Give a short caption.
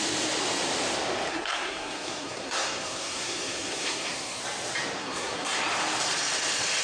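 Truck assembly-line noise: a steady background din with a few sharp metallic clanks.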